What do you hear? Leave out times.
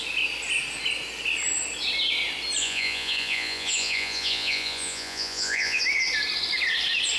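Forest songbird chorus: many birds singing at once, their songs and calls overlapping continuously. A fast, high trill on one pitch comes in a few times among them.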